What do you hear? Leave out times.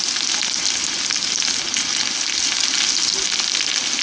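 Vegetables and bacon sizzling in oil in a small cast-iron skillet on a gas camping stove.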